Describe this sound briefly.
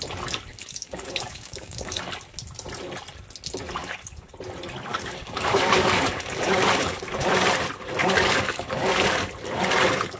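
Whirlpool Cabrio top-load washer washing a load in deep water.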